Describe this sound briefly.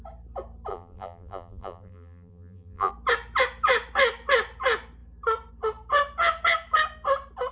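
Hen turkey yelps, or yips, blown on a stacked-frame diaphragm mouth call: two latex reeds set between separate frames and stretched loose.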